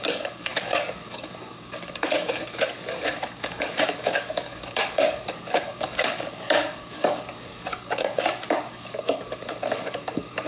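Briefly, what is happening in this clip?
Cut strips of a thin plastic water bottle being bent back by hand, crackling and clicking in irregular sharp snaps.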